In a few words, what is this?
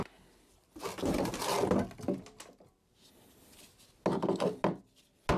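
angle grinder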